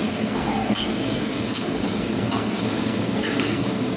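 Food sizzling steadily on a hot flat-top griddle, with a few sharp clacks of a metal spatula against the griddle plate.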